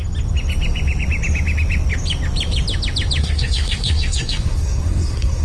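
A songbird singing one long trill. It starts as a fast run of short, even notes, then slows into wider, downward-sweeping notes and stops about four seconds in. A steady high-pitched whine and a low rumble continue underneath.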